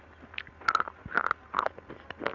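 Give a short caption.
Close-miked crunching of slate sticks being bitten and chewed: an irregular run of sharp, brittle crunches and snaps.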